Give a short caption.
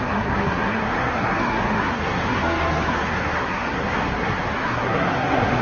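Steady rushing noise of strong storm wind with a distant drone of traffic and jet engines; faint low hums come and go, and the level stays even.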